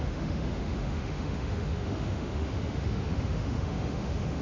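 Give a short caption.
Aira Force waterfall rushing steadily, a continuous even roar of heavy water pouring into the gorge, its flow high and the current strong.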